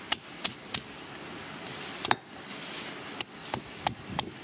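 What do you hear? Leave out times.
Stone pestle pounding ingredients in a granite mortar: a series of sharp, irregular knocks, some coming in quick runs of two or three.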